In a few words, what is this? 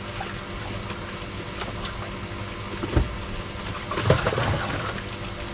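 livewell water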